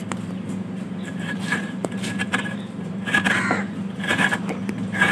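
Serrated metal coconut scraper rasping fresh coconut flesh out of the half shell in a series of short scraping strokes, more of them in the second half, over a steady low hum.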